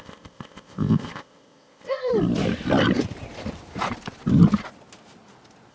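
Creature growls and a roar, a monster voice for the dragon-headed figure: rough growls about half a second in, a pitched cry that rises then falls about one and a half seconds in, and more growls near the end.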